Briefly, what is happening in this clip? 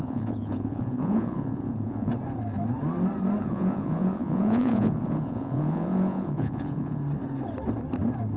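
A Lada VFTS rally car's four-cylinder engine, heard from inside the cabin, revs hard and drops back again and again as the car is driven flat out through the stage. A few sharp cracks sound over it.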